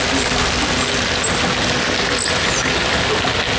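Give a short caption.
Small waves lapping at the lake's edge over a steady outdoor hiss, with a few faint high ticks.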